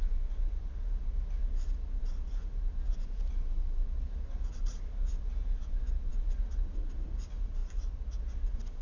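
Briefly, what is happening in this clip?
Marker pen writing on paper: a string of short, scratchy strokes over a steady low hum.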